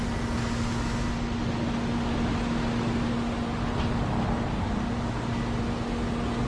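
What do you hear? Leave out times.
John Deere combine running while harvesting corn: a steady machinery noise with a low engine hum.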